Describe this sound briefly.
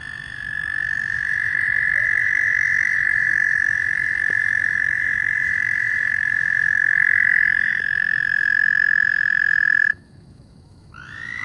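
Several toads trilling.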